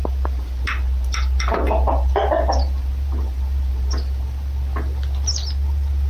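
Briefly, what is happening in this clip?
Bursts of short clucking, chattering animal calls, some close together and clicky.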